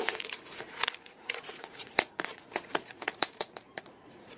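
Banana leaf crinkling as it is pressed by hand into a clay pot, with the irregular sharp pops of a wood fire crackling throughout.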